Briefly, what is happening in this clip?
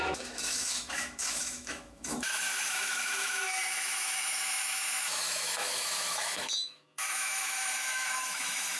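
Metal-cutting band saw running steadily as it cuts through square steel tubing, with loud metallic clanks in between from the steel being handled.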